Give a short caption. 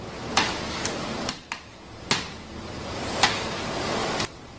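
Steady workshop machinery noise that drops away abruptly a few times, with several sharp clicks of a metal spatula tapping and scraping against a metal mold rim as surimi fish paste is spread into a kamaboko mold.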